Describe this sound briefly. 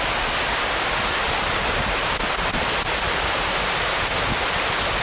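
Steady rushing noise.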